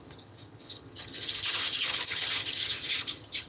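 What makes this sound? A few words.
foil wrapper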